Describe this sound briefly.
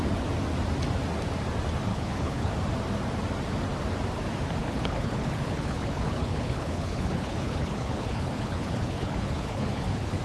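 Steady low rumbling background noise outdoors in woodland, with a few faint clicks and ticks.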